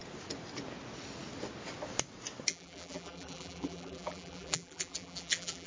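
Light metallic clicks and scrapes of a steel push tool working a spring-wire pin retainer down over the trigger-group pins inside a Saiga 12 receiver: a few separate clicks about two seconds in, then a quicker run of clicks near the end.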